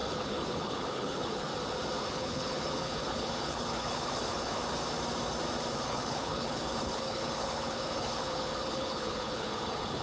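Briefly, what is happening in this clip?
Off-road vehicle's engine running steadily while climbing a dirt trail, its pitch slowly rising and falling, with a steady noisy hiss beneath it.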